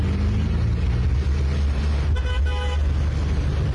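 A vehicle horn honks for about half a second, a little over two seconds in, over a steady low rumble of street traffic.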